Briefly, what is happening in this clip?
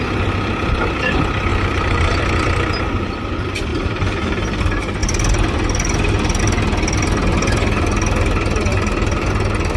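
Swaraj 843 XM tractor's three-cylinder diesel engine running steadily as the tractor pulls its trolley through shallow river water, with a few brief louder moments along the way.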